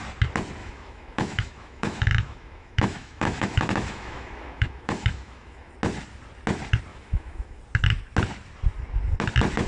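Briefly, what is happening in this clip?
Fireworks display: a rapid run of sharp bangs as shells launch and burst.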